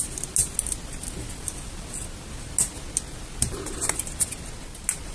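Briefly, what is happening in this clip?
Plastic LEGO bricks clicking as they are pressed together and handled, with about six sharp snaps at irregular moments and lighter ticks between.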